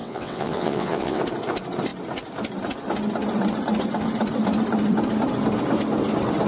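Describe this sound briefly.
Small engine of a child-sized mini tractor running as it drives.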